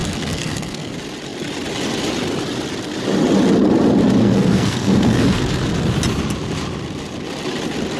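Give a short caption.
Rain and wet road noise heard from inside a car driving through a storm, a steady rushing hiss.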